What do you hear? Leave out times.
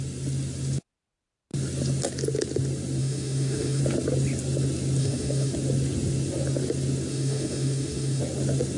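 Lioness crunching a tortoise's shell with her teeth.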